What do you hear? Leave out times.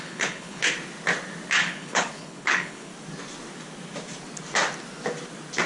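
Footsteps climbing concrete stairs.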